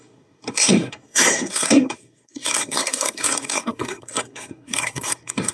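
Ratchet wrench on a long extension unscrewing a 17 mm engine mount bolt, its pawl clicking with each stroke: a few longer strokes, then a quicker run of short strokes from about two seconds in.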